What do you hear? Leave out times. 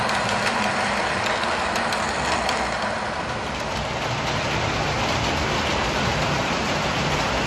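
Model trains running on the layout's track: a steady hiss of wheels and motors with faint clicking of wheels over the rails.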